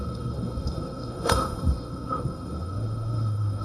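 A golf iron striking a ball off turf: one sharp click about one and a half seconds in.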